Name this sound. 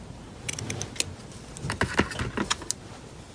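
scissors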